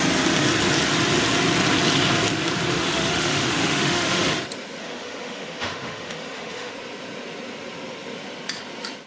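A loud, steady machine-like hum with a rushing hiss, which drops sharply about halfway through to a quieter hiss with a few light clicks, then cuts off just before the end.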